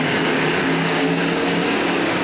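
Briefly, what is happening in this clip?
A pack of six sportsman-division stock cars racing around a paved oval.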